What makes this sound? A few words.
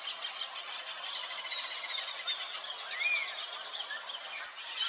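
dove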